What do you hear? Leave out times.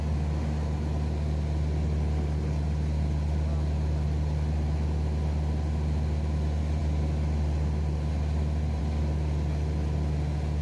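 Cessna 172's piston engine and propeller droning steadily and loudly, with an even low hum and no change in pitch.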